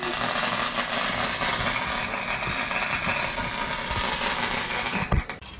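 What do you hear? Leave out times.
Cheap Chicago Electric MIG welder's arc crackling steadily as a weld is run on steel tubing.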